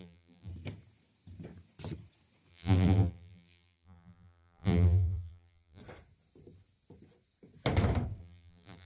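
Hollow bamboo poles knocking and thudding on a plywood deck: three heavy thuds about 2.5, 4.5 and 7.5 seconds in, with lighter knocks and taps between them.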